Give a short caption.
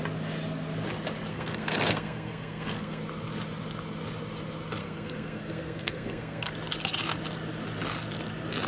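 Tortilla chips being bitten and chewed.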